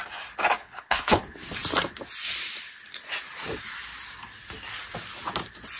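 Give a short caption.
Thick photobook pages being turned by hand.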